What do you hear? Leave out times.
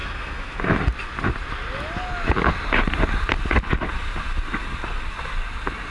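Wind and road noise on a camera riding on a moving Jeep.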